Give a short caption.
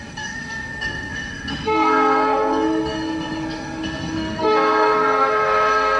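Diesel locomotive multi-chime air horn sounding.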